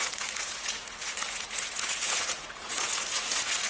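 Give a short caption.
Plastic being crinkled and crumpled.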